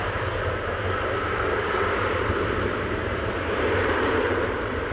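Twin jet engines of a Qatar Airways Boeing 787 running as it rolls along the runway: a steady jet rush over a low rumble.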